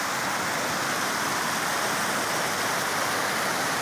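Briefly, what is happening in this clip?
Brown floodwater rushing and churning over a small earthen reservoir's spillway, a loud, steady sound of moving water: the reservoir is full and spilling over.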